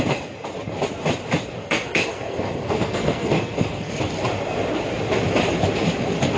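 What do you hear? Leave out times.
A moving passenger train heard from its open coach doorway: the wheels clatter over the rail joints amid the steady rush of the run.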